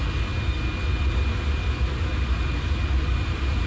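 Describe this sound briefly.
Ride noise inside a passenger coach of a suburban train hauled by an E464 electric locomotive: a steady low rumble from running on the rails, with hiss and a faint steady high whine over it.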